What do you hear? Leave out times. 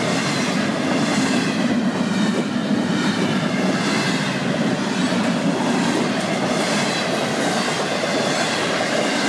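Florida East Coast Railway freight train's cars rolling past, a steady loud rumble of steel wheels on rail with a regular clickety-clack from the wheels crossing rail joints.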